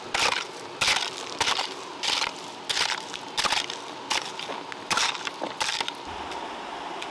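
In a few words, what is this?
hoe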